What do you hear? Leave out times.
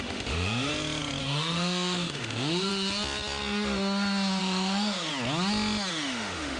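Two-stroke chainsaw cutting into a tree trunk to make the felling cut.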